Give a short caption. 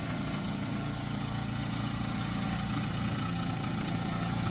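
Snow blower engine running steadily while clearing deep fresh snow, growing gradually louder as the machine comes closer.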